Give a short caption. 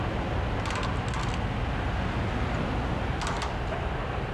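Construction site machinery: a steady low engine rumble with scattered sharp knocks of steel work.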